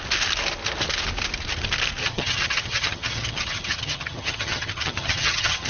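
Aluminium foil crinkling and crackling as it is pressed down and tucked around the edges of a foil baking tray, a dense run of small crackles throughout.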